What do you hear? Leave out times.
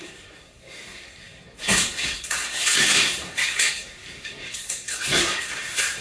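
Breathing and movement noise from a man doing a seated resistance band exercise.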